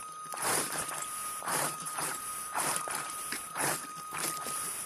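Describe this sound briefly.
Underwater recording during a diver-propulsion-vehicle cave dive: a steady high whine, most likely the scooter's motor and propeller, runs under dense irregular clicking and crackling.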